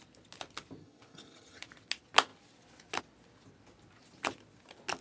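Trading cards being thumbed through by hand: quiet, irregular flicks and slides of card on card, about half a dozen short clicks.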